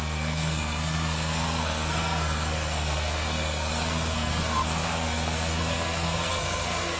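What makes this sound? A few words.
tractor engine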